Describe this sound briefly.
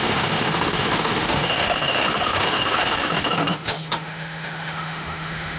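Boom-mounted hydraulic ground-rod driver hammering rapidly and continuously as it drives a sectional ground rod down into the soil.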